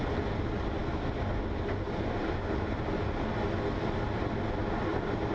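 MDM-1 Fox glider rolling along the runway on its wheel, a loud steady rumble mixed with air rushing past the canopy, heard inside the cockpit.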